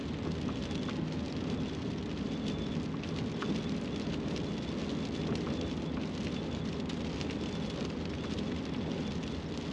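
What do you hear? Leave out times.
Steady road and tyre noise of a pickup truck driving at highway speed, heard inside the cab, with a faint low engine hum under an even hiss.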